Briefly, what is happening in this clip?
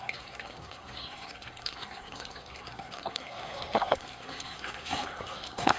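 Small granite-column garden fountain.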